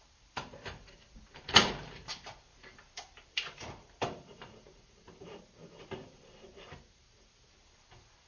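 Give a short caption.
Scattered clicks and knocks as an AR-15 rifle is handled and turned over.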